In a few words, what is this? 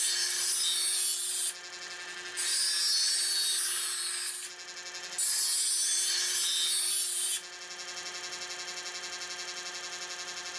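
knife sharpener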